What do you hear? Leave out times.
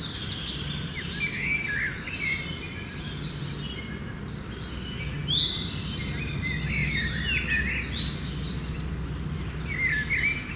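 Small birds chirping and singing in bouts of quick chirps and rapid trills, over a low steady hum.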